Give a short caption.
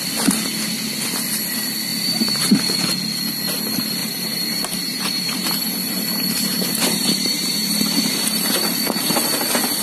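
A steady, high-pitched drone of forest insects, with scattered crackles of footsteps on dry leaf litter.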